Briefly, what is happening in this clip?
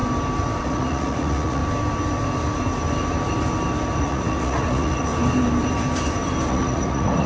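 KONE MonoSpace machine-room-less traction lift travelling upward at its rated 1.75 m/s, heard from inside the car. It gives a steady running hum with a constant high whine.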